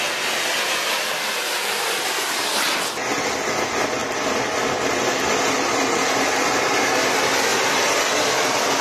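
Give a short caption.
Anaar fountain firework burning with a loud, steady hiss as it drives a toy train along its track.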